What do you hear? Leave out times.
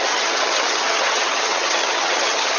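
Heavy rain falling steadily: a constant hiss of downpour with a dense speckle of drops striking surfaces.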